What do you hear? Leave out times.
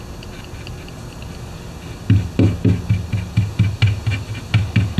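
A stick stirring and mashing two-part JB Weld epoxy on a sheet of cardboard on the bench.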